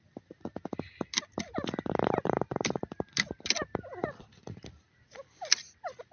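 Grey francolin calling at close range: a quick run of rapid notes about half a second in, a dense fast rattling call between one and a half and two and a half seconds in, then short falling chirps, with sharp clicks scattered among them.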